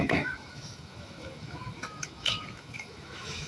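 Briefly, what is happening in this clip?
An egg cracked against the rim of a wooden bowl.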